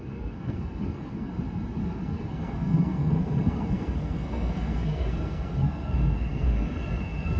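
Matangi electric multiple unit running in along a station platform and passing close by, a heavy rumble of wheels and running gear that builds as it nears. About four seconds in, a steady high squeal sets in and grows louder.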